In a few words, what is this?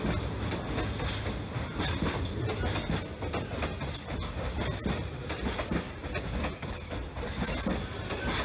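freight train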